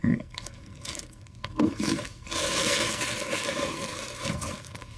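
A sharp tap about two seconds in, then about two seconds of crinkly rustling, as a gloved hand scoops bleach powder into a plastic mixing bowl.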